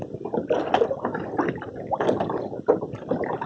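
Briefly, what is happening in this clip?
Sea water splashing and slapping against the hull of a paddled canoe, in irregular bursts.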